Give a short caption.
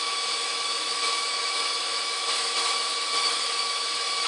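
KitchenAid 6-quart bowl-lift stand mixer whipping egg whites at low speed: a steady motor whine.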